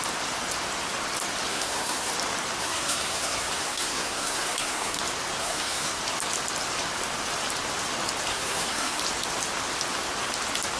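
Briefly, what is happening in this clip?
Steady rain: an even hiss with many small, sharp drop ticks scattered throughout.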